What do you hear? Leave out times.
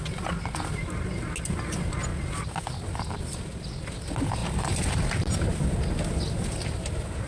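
Scattered small clicks and taps of a metal F-connector and coaxial cable being handled and screwed together, over a low steady rumble.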